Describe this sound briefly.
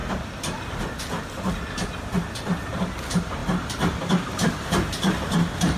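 GWR 5600 class 0-6-2 tank engine No. 5619 working a goods train.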